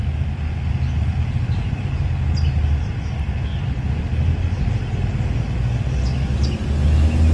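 Low, steady motor drone, as from engine traffic, growing louder about six and a half seconds in, with a few faint, short high chirps over it.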